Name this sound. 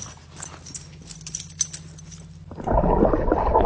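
water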